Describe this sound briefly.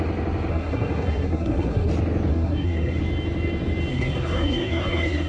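A motor vehicle's engine idling with a steady low hum.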